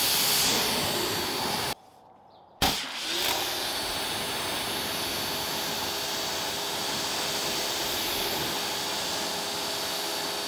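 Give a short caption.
Pressure washer spraying water over a truck's engine bay.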